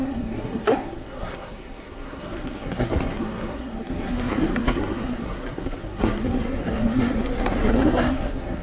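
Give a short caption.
Mountain bike rolling over a rough dirt trail: continuous tyre and trail noise with frequent small rattles and clicks from the bike, and wind rumble on the microphone.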